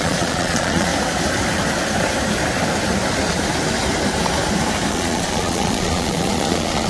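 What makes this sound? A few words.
fountain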